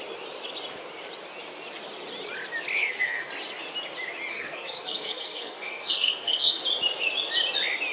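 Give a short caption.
A steady, high, fast-pulsing insect trill like a cricket chorus, with many bird chirps and calls over it that come in clusters.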